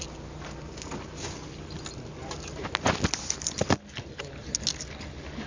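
Clatter and knocking from objects being handled, a run of sharp clicks that are loudest about two and a half to three and a half seconds in, over a steady low rumble.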